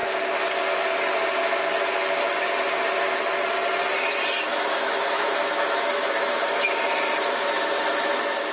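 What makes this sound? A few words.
lathe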